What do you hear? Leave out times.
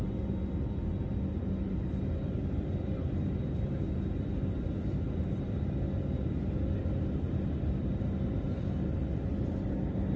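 Steady low rumble of a moving vehicle heard from inside it, with a faint steady hum over the noise.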